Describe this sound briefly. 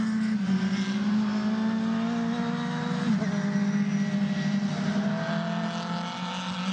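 Single-seater racing car engines running at high revs as the cars lap the circuit, their notes overlapping and gliding up and down with the gear changes.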